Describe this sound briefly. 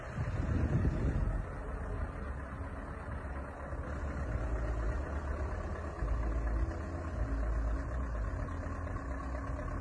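Scania Next Generation truck's diesel engine idling steadily, heard close by.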